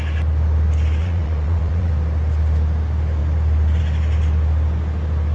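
Diesel standby generator running steadily, a loud low drone. Three brief high-pitched calls sound over it: one at the start, one about three and a half seconds in and one near the end.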